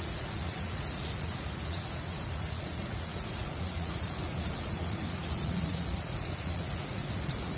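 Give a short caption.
Steady rain falling, with scattered drops ticking on nearby surfaces.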